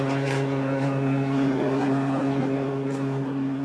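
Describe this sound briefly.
Hotel passenger elevator running.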